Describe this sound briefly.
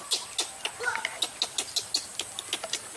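Baby macaque giving a few short calls.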